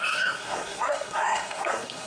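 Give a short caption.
Newborn golden retriever puppies nursing, with small squeaks and whimpers.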